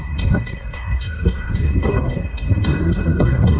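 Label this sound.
crossing bell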